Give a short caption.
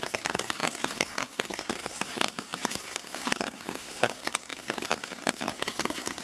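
Heavy rain falling, a steady dense hiss of rain with many individual drops striking close by.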